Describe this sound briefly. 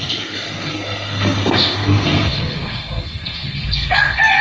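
Metal spatula stirring in a wok.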